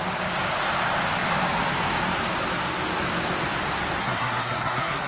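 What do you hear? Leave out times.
Steady, even rush of a trout creek running high after rain.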